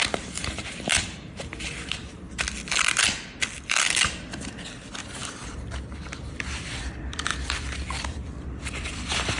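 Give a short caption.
Handling noise from unpacking a wrist blood pressure monitor: rustling and crinkling of paper and plastic packaging, with scattered sharp clicks and knocks.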